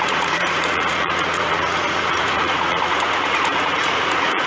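Steady road and engine noise of a car driving on a highway, heard from inside the cabin, with a low even engine hum.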